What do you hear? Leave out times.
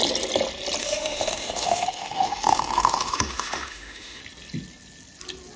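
Water poured in a thin stream into a glass jar, the pitch of the pour rising steadily as the jar fills.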